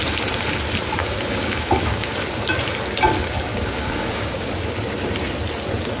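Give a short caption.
Dried chiles de árbol frying in hot oil in a skillet.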